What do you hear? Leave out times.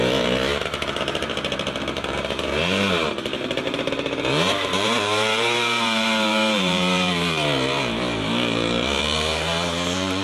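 Small two-stroke motorcycle engine running and revving, its pitch sweeping up and falling back several times.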